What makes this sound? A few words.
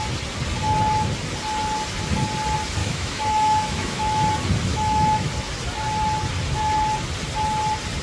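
backup alarm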